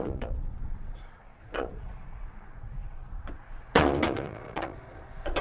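Metallic clanks: two loud metal-on-metal clangs about four seconds apart, each with a brief high ring. A lighter knock falls between them and a quick run of knocks comes near the end.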